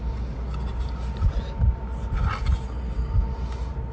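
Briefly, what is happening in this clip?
Light clicks and taps of hard plastic as the red housing and clear lens of a disassembled SpectrAlert Classic horn strobe are turned over in the hand, with soft handling rustle and a faint steady hum underneath.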